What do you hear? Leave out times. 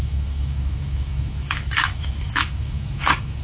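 About half a dozen faint, scattered light clicks and ticks from a small cardboard box of steel nutserts being handled and turned in the hand, the parts shifting inside. A low steady hum sits under them.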